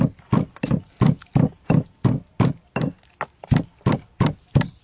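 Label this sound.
pounding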